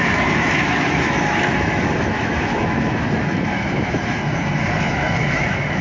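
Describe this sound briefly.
Snowdon Mountain Railway diesel rack locomotive No. 10 running with its carriage.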